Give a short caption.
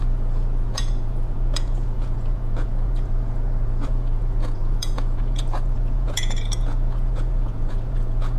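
Close-up eating sounds: crisp crunching and chewing of a cucumber salad, with metal chopsticks clicking against a ceramic plate.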